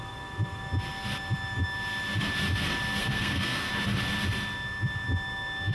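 Suspense film soundtrack: a fast, heartbeat-like pulse of low thuds over a sustained drone of steady high tones, with a hissing swell that rises and fades in the middle.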